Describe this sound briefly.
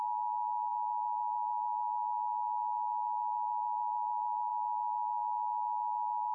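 Emergency Alert System SAME header.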